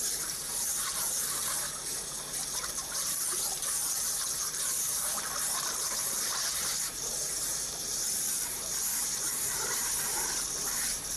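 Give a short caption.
CNC waterjet cutter slicing through thin sheet metal: a loud, steady high-pressure hiss and spray of water with a harsh, high-pitched edge, wavering a little as the head travels along the cut.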